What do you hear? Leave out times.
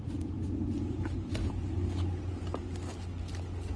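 A steel planting bar worked into dry, loose soil and dead grass, giving scattered faint crunches and ticks over a steady low rumble.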